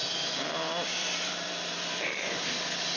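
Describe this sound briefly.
Hot dog vending machine running while it prepares a hot dog: a steady mechanical whirring hum.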